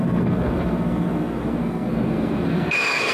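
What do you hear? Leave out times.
Street ambience with a steady low engine hum from traffic.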